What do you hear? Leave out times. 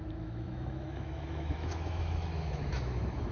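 Level crossing barriers rising after a train has passed: a sharp click.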